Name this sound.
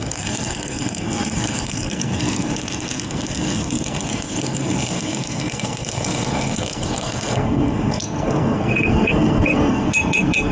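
arc welding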